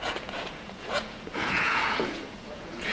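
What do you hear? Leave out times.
Painting knife laying acrylic paint onto canvas: a few faint scrapes.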